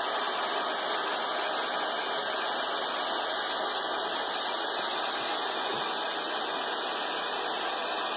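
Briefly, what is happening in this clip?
Hair dryer running steadily: a continuous, even rush of air from its fan, with no change in pitch or level.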